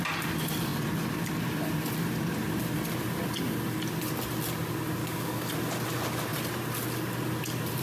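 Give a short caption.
Steady low machine hum in a small room.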